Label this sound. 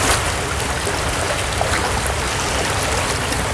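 ocean waves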